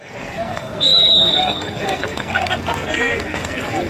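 A referee's whistle blows one short, steady, high blast about a second in, the loudest sound here, over a background of many voices from players and spectators, with a shout near the end.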